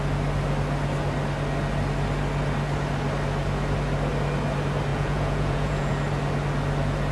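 Steady mechanical hum with a constant low drone tone over an even hiss, unchanging throughout.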